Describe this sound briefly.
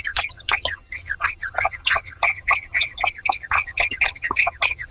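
Cat chewing raw beef slices, close-miked.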